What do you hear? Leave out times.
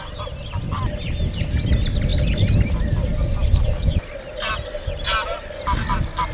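A flock of geese honking, many short calls overlapping continuously, with a few low rumbles at times.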